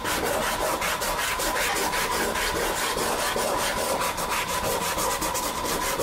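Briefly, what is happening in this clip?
Soft pastel rubbed and blended by hand across textured pastel paper.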